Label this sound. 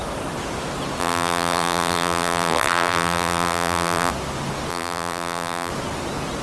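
golf club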